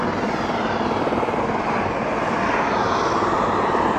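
Aircraft engine noise: a steady rushing drone overhead.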